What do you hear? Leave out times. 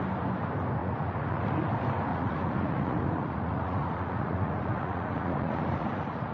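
Road and wind noise while riding an electric unicycle in traffic.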